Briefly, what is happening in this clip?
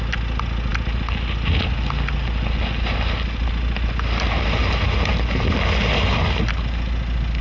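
Nissan X-Trail's 1.6 dCi four-cylinder diesel engine running at low revs as the SUV crawls along a grassy forest track.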